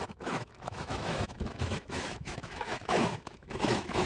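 Thin plastic protective film being peeled off car floor carpet and crumpled by hand, crinkling and tearing in irregular crackles.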